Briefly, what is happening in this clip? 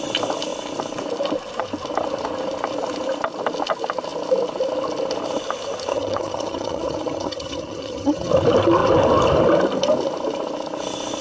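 Underwater sound from a diver's camera.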